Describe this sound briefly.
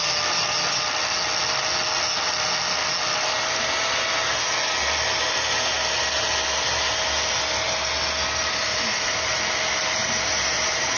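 Small high-speed electric power tool running steadily with a continuous whine.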